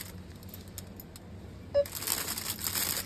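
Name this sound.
barcode scanner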